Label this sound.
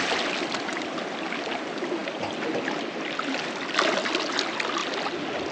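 sea waves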